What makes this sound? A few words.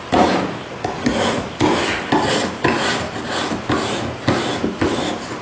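knife sharpener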